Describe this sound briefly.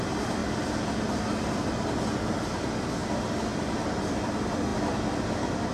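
Steam locomotive on the line by the platform.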